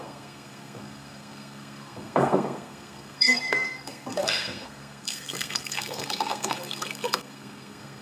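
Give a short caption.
Liquid poured into a drinking glass.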